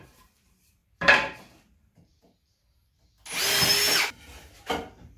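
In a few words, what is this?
power drill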